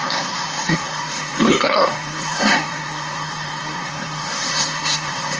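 A man burping about one and a half seconds in, with a shorter burp just under a second later, while chugging a gallon of milk.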